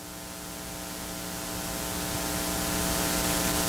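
Electrical mains hum with a hiss, growing steadily louder.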